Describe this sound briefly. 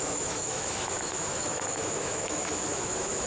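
Crickets trilling steadily at a high pitch, with a few faint clicks from the camera being handled.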